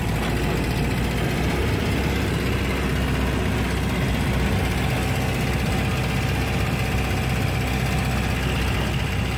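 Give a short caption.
1930 Ford Model A's four-cylinder flathead engine running while the car drives down the road, heard from inside the cab along with road and wind noise.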